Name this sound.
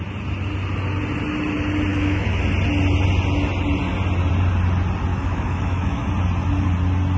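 engine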